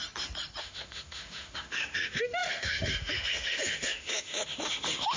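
A person laughing: a quick run of snickering, giggling breaths that grows louder about one and a half seconds in.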